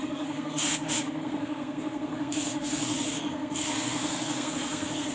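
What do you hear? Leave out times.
Gravity-feed air spray gun hissing as paint is sprayed onto a car's body panels: short bursts and a quick run of trigger taps.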